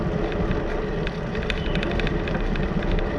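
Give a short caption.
Steady rumble of riding a bicycle with the camera mounted on it: wind on the microphone and tyres rolling over a concrete deck, with scattered small clicks and rattles.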